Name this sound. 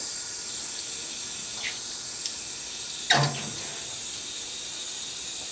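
hiss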